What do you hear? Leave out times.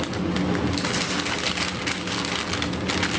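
Plastic zip-top freezer bags crinkling and rustling as they are handled and filled with cooked vegetables, with many small sharp crackles throughout. A steady low hum runs underneath.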